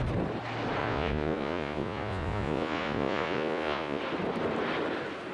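A C-130 Hercules four-engine turboprop transport flying past, its engines and propellers making a loud, steady drone. A low propeller hum fades about a second in.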